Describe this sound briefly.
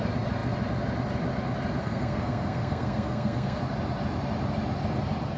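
Class 60 diesel locomotive's eight-cylinder Mirrlees engine running steadily with a deep, even throb, heard close by from the platform.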